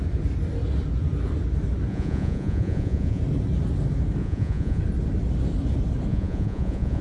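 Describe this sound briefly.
Freight train cars rolling steadily past at close range: a continuous rumble of steel wheels on the rails.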